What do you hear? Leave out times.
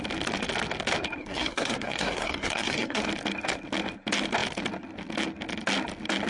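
Wind and water spray hitting the onboard camera of an X40 racing catamaran sailing at speed: a steady rush broken by constant rapid crackling clicks and brief cut-outs.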